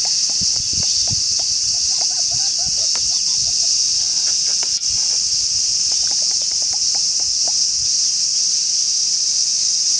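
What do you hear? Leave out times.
Insects chirping in a steady, high-pitched chorus, with fainter rapid chirps pulsing in and out beneath it.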